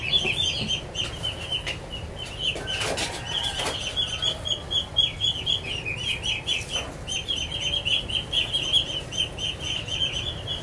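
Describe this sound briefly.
Yard chickens clucking.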